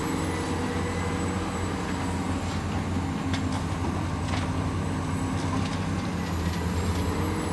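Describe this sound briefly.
Heavy diesel excavator engine running steadily under load.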